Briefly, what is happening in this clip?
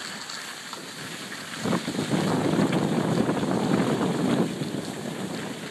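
Wind buffeting the microphone of a skier moving downhill, over a steady hiss.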